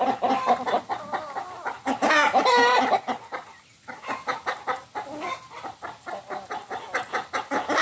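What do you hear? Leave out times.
A flock of domestic hens clucking continuously as they feed.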